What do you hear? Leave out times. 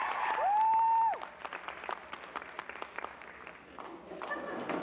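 Audience applauding.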